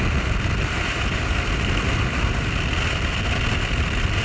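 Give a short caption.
Mercury OptiMax 150 two-stroke V6 outboard on a Nitro 882 bass boat running steadily at cruising speed, mixed with a steady rush of wind and water as the hull planes.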